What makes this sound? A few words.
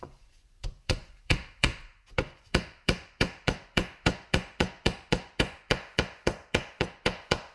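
hammer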